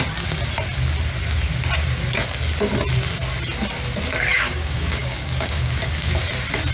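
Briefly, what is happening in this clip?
Ground beef sizzling in a wok as it browns, stirred with a large metal spoon that scrapes and clicks against the pan again and again.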